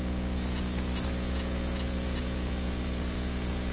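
Steady electrical mains hum, a buzz with many overtones, from the recording's audio chain. A few faint clicks of laptop keys being tapped run through the first half and come again near the end.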